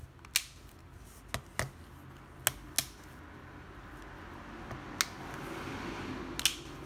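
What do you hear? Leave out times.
Plastic back cover of a Samsung Galaxy A12 being pressed onto the phone's frame.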